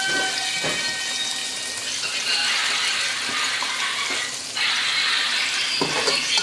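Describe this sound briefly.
Sliced red onions and garlic sizzling in hot oil in a frying pan.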